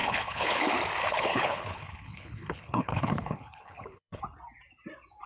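Water splashing and sloshing for about two seconds, then a few sharp knocks as a hand-line fishing reel is set down into a plastic basin.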